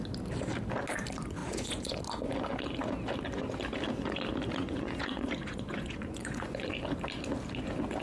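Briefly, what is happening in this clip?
Close-miked biting and chewing of raw salmon sashimi, with many small irregular mouth clicks.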